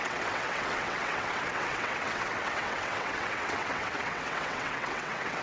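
Large audience in a concert hall applauding steadily.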